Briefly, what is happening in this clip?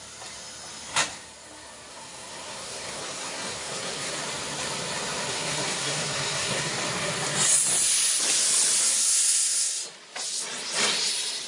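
Steam locomotive blowing off steam with a loud hiss that builds to a peak.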